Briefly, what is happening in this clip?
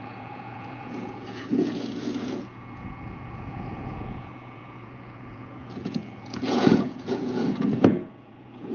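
Handling noise as a plastic fan housing and power bank are moved about on a countertop.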